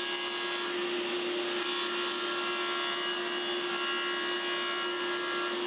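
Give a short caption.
Table saw running steadily, its blade cutting into a wooden seat blank pushed across it in a jig to scoop out a saddled chair seat.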